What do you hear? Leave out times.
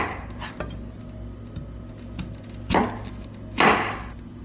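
Chef's knife slicing through a peeled purple sweet potato and knocking onto a bamboo cutting board.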